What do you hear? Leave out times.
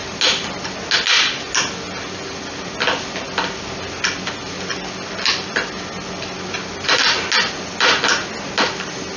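Irregular sharp clicks and taps of a screwdriver turning screws into the plastic housing of a dry iron.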